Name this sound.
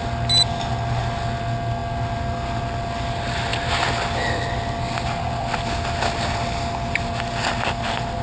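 metal detector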